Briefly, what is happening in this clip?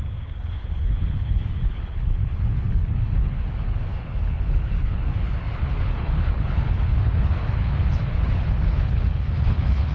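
Boeing 777-300ER's twin GE90 turbofans on landing rollout: a steady low rumble.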